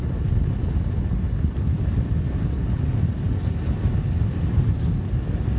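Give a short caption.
Steady low rumble of wind and road noise while riding a Zero FX electric motorcycle.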